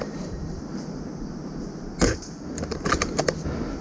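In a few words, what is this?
airsoft rifle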